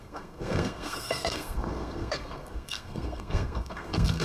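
A person eating instant noodles: chewing and slurping, with a few sharp small clicks and a louder slurp about four seconds in.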